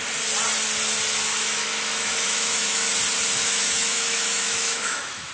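High-pressure washer spraying a hissing jet over a foam-covered car, with a steady hum from the washer's pump underneath; the spray cuts off about five seconds in.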